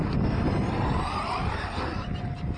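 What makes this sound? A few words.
wind noise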